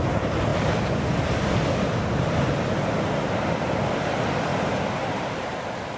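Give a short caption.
Ocean waves breaking and washing up a sandy beach.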